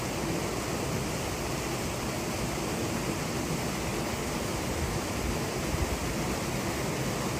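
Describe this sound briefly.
Steady outdoor rushing noise with no distinct events.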